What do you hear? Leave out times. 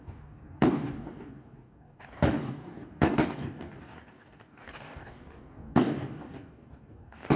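Aerial firework shells bursting in a steady barrage.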